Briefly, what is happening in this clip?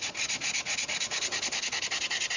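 240-grit sandpaper rubbed quickly back and forth by hand over a steel axe head, a steady scratchy rasp of light strokes that strips the patina and bluing down to bare metal.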